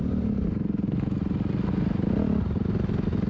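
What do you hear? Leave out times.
Dirt bike engine running under constantly changing throttle as the bike is ridden over a rough trail, its pitch rising and falling.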